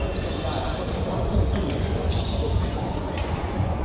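Badminton rally: several sharp racket strikes on a shuttlecock, spaced under a second apart, over background chatter in a large sports hall.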